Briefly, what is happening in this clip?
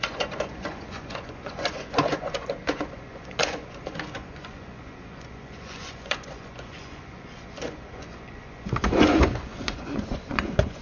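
Irregular plastic and metal clicks, knocks and rattles of SATA drive cables being unplugged and handled inside a desktop computer case.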